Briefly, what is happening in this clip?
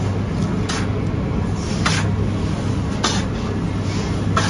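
Drum seed roaster running with a steady low hum, while freshly roasted seeds pour from its chute into a metal sieve tray.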